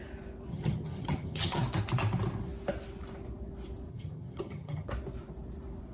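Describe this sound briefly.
Plastic clicks, knocks and scrapes as a spatula scrapes ground horseradish out of a plastic food processor bowl and into a plastic canning funnel on a jar.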